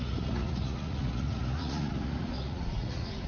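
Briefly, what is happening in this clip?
Street ambience: a steady rumble of road traffic and general street noise, with faint short sounds higher up.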